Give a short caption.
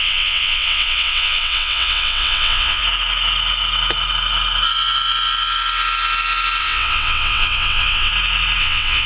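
HO scale model train running past on the layout track with a steady high whine and low hum.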